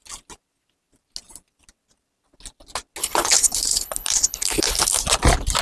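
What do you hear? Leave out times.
Wrapping paper crinkling and rustling as it is handled and wrapped around the stem of a bouquet.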